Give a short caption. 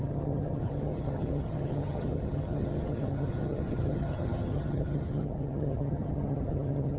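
Taff Vale Railway No.85, a 0-6-2 steam tank locomotive, running along the line, heard on board close to the boiler: a loud, steady rumble of the engine and wheels on the rails.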